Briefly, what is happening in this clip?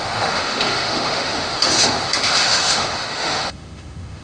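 Brinjal curry sizzling in a stainless-steel kadai while a metal spatula stirs it, scraping and clinking against the pan now and then.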